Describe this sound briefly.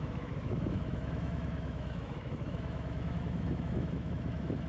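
Harley-Davidson touring motorcycle's V-twin engine running at low revs through slow, tight turns, held nearly steady with only slight rises in pitch now and then.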